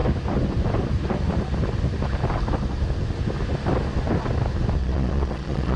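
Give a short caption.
Motorboat engine running steadily at speed, with wind buffeting the microphone.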